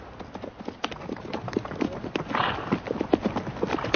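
Horses' hooves clip-clopping: many irregular hoofbeats, several a second, with a short breathy noise about two and a half seconds in.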